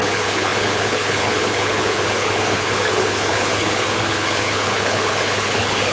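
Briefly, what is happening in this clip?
Handheld hair dryer running: a steady rush of air over a low motor hum.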